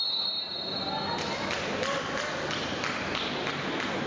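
A referee's whistle blown in one steady blast of about a second, signalling a pin by fall. It is followed by a hall of crowd noise with sharp claps or thuds about three times a second.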